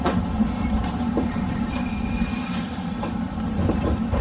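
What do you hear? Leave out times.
Hokutosei sleeper train rolling slowly through a station yard: a steady low rumble with scattered knocks and clicks as the wheels cross rail joints and points.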